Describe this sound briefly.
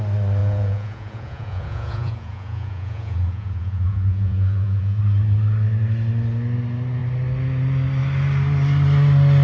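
Several cars' engines revving and changing gear on a racing circuit, the pitch rising and dropping as they accelerate and brake.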